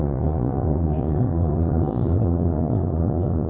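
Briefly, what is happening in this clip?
British Airways Boeing 777-236ER jet engines heard from the ground as it flies overhead: a steady low rumble with several humming tones, some sliding slowly lower.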